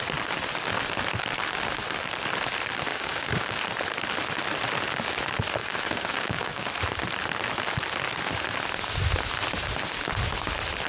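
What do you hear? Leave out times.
Heavy rain falling steadily, a dense patter of drops, with a few low rumbles now and then.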